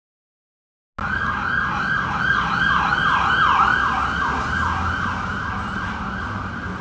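Emergency vehicle siren in a fast yelp, a rapid run of sweeping tones about three a second. It starts after about a second of dead silence and fades toward the end.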